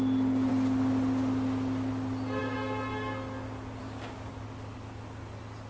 Rue de la Mairie, Douai, France - Douai - Carillon de l'hôtel de ville
Douai (Nord)
Carillon du beffroi de l'hôtel de ville
Ritournelles automatisées
5 June 2020, 14:00